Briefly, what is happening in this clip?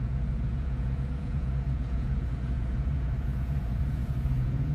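Steady low rumble of road traffic, with a running engine's hum.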